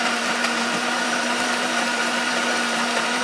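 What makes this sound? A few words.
blender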